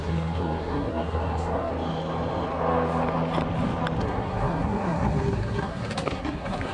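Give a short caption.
Chairlift ride.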